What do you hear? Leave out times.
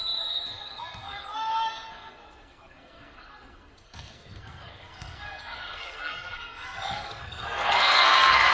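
Volleyball rally in an echoing gymnasium: thuds of the ball being struck and calls from players and spectators.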